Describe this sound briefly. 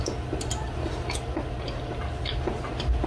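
A person chewing soft banana with the mouth closed: quiet, scattered small wet mouth clicks and smacks.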